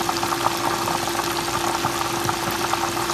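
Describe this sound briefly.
Chicken pieces deep-frying in hot oil for karaage: a steady, dense sizzle and bubbling with scattered sharp crackles, over a steady low hum.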